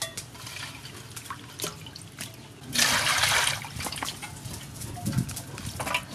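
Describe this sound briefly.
Raw chicken feet being washed by hand in a metal basin of water: splashing and dripping as they are lifted out, with short clicks as they drop into a steel colander.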